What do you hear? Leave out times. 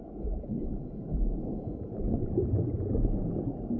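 Film underwater ambience: a muffled, dull rumble with bubbling that swells and fades, all low in pitch as if heard beneath the surface.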